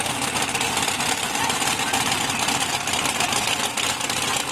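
Mega truck racing engines idling loudly and steadily at the starting line of a drag race, with indistinct crowd chatter.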